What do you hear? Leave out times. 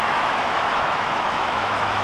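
A steady, loud roar of engine noise around the airport, from jet aircraft and passing road traffic.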